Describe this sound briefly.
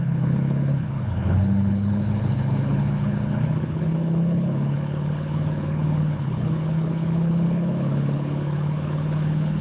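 GMC Sierra's 6.6-litre Duramax turbo-diesel V8 running on a chassis dyno, driving the rear wheels on the rollers. The engine note holds fairly steady.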